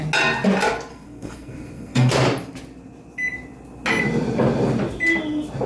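Microwave oven being loaded and set going to reheat rice: a few clicks and knocks, a loud clunk of the door shutting about two seconds in, then several short high beeps from its keypad.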